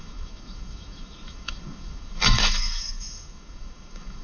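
A single shot from an FX Crown .22 pre-charged pneumatic air rifle about two and a half seconds in: a sharp crack, a fainter click a moment later, and a short hiss trailing off.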